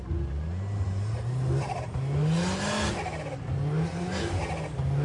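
Off-road 4x4's engine revving hard in repeated rising surges as it climbs a steep dirt bank under load. The loudest surge, about two and a half seconds in, comes with a loud rush of noise.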